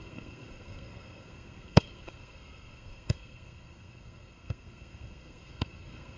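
A volleyball struck by players' hands during a beach volleyball rally: four sharp slaps, the first and loudest about one and a half seconds in, then one roughly every second and a bit, over a steady hiss.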